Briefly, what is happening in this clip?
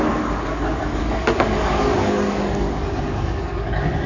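A motor vehicle engine running close by.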